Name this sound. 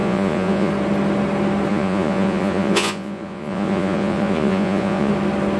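machine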